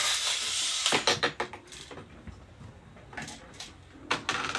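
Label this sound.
spinning top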